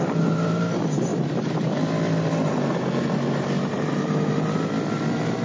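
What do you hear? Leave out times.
A motorbike engine running while riding along a road, its pitch drifting up and down a little with the throttle.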